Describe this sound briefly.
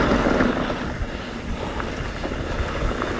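2021 Trek Slash 7 mountain bike ridden down a dirt singletrack: wind buffeting the GoPro's microphone with a steady low rumble, tyres rolling over dirt and rock, and scattered sharp knocks and rattles from the bike over bumps.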